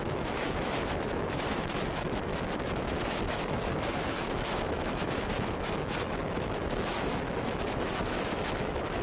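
Steady wind rush buffeting the microphone of a bicycle-mounted camera while the bike is ridden fast, a loud even noise that never lets up.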